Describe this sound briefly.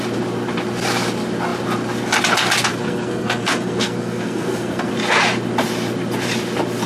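Boxes and objects being handled on a shelf: scattered knocks, taps and rustles as a small cardboard box is picked out, over a steady low electrical hum.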